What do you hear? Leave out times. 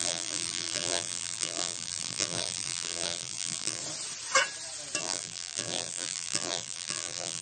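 Cut vegetables sizzling in oil in a metal pan, freshly dusted with turmeric, while a spatula stirs and scrapes them in regular strokes. Late on, the sizzle drops and a few sharp knocks stand out.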